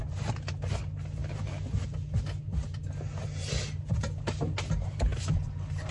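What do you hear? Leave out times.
Steady low engine hum with scattered clicks, taps and scrapes of ration packs and utensils being handled, and a few sharper knocks in the later half.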